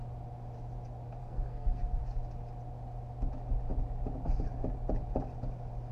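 Scattered light clicks and taps of metal transmission parts being handled and worked loose during a 68RFE teardown, over a steady low hum.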